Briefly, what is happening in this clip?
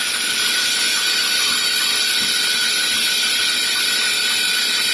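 Steady background hiss with a few short, sharp clicks as a plastic bumper cover is worked with a screwdriver.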